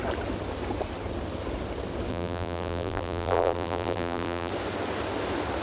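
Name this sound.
floodwater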